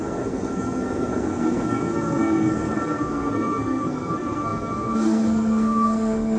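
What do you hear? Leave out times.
NS Sprinter (SGMm) electric multiple unit arriving and slowing to a stop. Its running noise grows steadily louder, and a whine falls in pitch as it slows.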